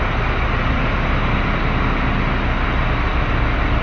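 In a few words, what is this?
truck engine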